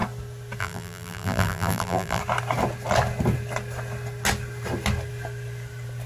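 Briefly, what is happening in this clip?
Small carbide lathe inserts clinking against one another and against their metal tin, and steel tool bits being picked up and set down. The clinks come in scattered bursts of sharp metallic clicks over a steady low hum.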